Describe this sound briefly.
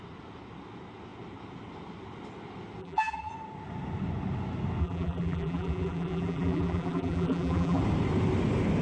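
A train passing.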